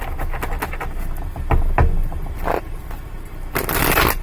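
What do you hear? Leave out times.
A well-worn tarot deck being shuffled by hand.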